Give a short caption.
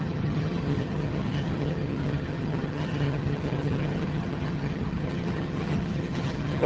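Diesel locomotive's multi-note air horn blowing.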